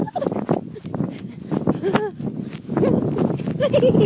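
A woman's short wordless vocal sounds close to a phone microphone, with a rising-and-falling one about two seconds in. Wind buffets the microphone, growing louder about three seconds in.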